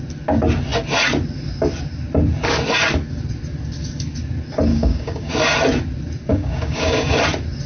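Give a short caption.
Hand plane shaving a light wood strip flush with a cedar board.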